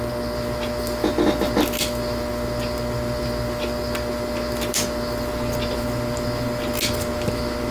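Scissors snipping deer-tail hair behind a bucktail jig's head: a few sharp snips, the clearest about two, five and seven seconds in, with softer ticks between. A steady hum runs underneath.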